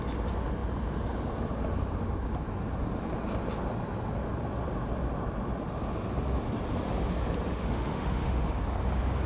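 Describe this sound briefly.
City street traffic: a steady rumble of passing cars and engines.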